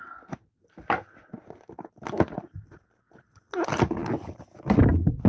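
Folding pocket knife slicing and tearing through the seam of a corrugated cardboard shipping box, in a run of uneven strokes, with the box handled and turned between cuts.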